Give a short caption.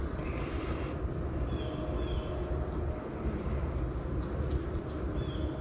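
A steady high-pitched insect chorus over the hum of honey bees crowding an open hive frame.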